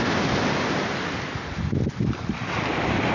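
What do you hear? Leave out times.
Small waves breaking and washing up on a sandy beach, a steady swelling rush.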